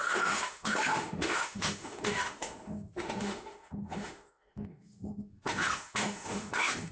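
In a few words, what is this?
spoon in pan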